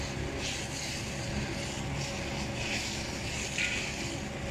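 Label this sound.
bubbling sauce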